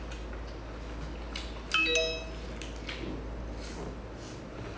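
A single bright, bell-like ding about two seconds in, ringing for about half a second, over a steady low hum and a few faint clicks from a cooked lobster claw shell being handled.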